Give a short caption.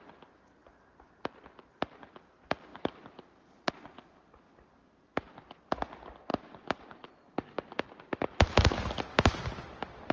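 Aerial fireworks shells bursting in a display.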